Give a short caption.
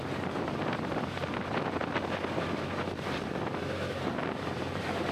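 Boat engine running steadily, with wind on the microphone.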